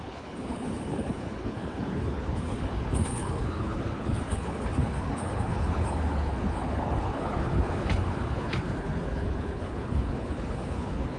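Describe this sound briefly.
City street traffic.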